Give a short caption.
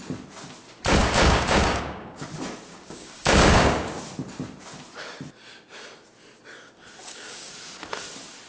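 Gunfire: a couple of single shots.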